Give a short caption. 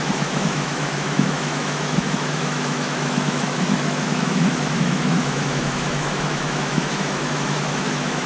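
Steady hum and hiss of aquarium pumps and circulating water, with a few low steady tones in the hum.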